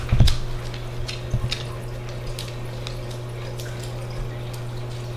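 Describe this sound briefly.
Reef aquarium's pump and water circulation: a steady low hum with trickling, dripping water.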